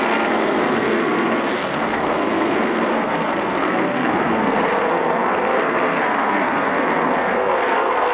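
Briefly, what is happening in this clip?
Avro Vulcan's four Bristol Olympus jet engines running loud and steady as the bomber flies past overhead.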